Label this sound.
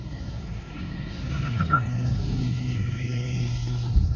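vehicle engine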